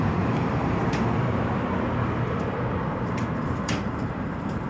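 Steady outdoor street background noise with a few faint ticks and a soft tap about four seconds in.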